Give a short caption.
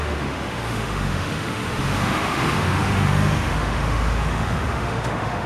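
Road vehicle noise.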